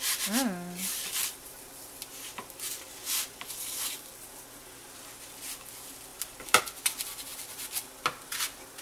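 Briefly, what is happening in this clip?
Pork chop being pressed and turned in a plastic bowl of crushed Cheez-It crumbs, giving scattered short rustles and scrapes.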